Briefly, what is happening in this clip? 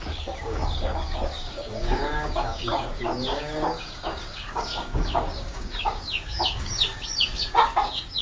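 Chickens clucking, with a continuous run of quick, high, falling chirps throughout.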